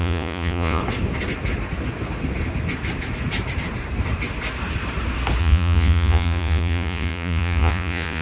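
Pencil scratching on paper in many short, quick strokes as a design is sketched by hand, over a faint steady low hum.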